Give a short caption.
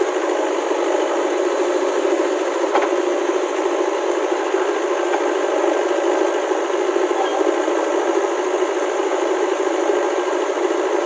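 JCB 3DX backhoe loader's diesel engine running steadily while it works the backhoe arm, loading mud into a tractor trolley.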